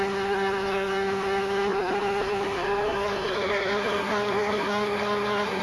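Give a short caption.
Thunder Tiger Raptor radio-controlled helicopter in flight, its small glow-fuel engine and wooden-bladed rotor running steadily at close range, heard from a camera on the airframe.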